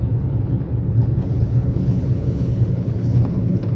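Car driving on a road: steady low engine hum and tyre noise.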